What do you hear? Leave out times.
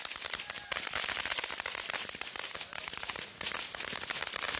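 Ground fountain firework spraying sparks, with dense, rapid crackling throughout.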